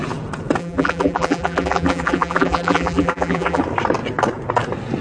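A small group of people applauding with scattered hand claps, which die away about four and a half seconds in.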